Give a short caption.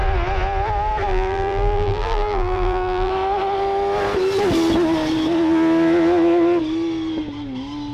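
Fuga 1000 slalom prototype's engine revving hard, its pitch dipping and climbing again several times.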